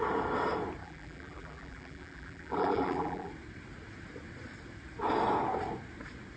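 Three hard exhalations, about two and a half seconds apart, from a rock climber straining through the moves of a hard route.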